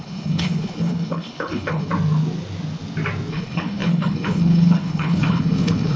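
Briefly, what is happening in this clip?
Computer keyboard and mouse clicks: scattered single clicks.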